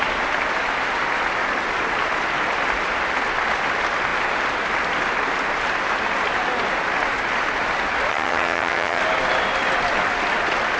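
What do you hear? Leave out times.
Audience applauding steadily at the close of a concert performance.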